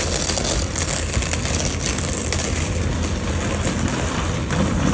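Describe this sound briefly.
Inline skate wheels rolling over rough asphalt, a steady gritty rumble with wind on the microphone.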